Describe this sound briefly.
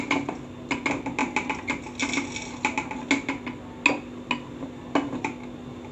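Coarsely ground coffee being tipped from a blender's grinding cup into the mesh filter of a cold brew jug.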